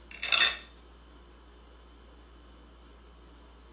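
A metal spoon scraping briefly about half a second in as it scrapes the leathery skin off a baked butternut squash half, followed by a few faint small ticks.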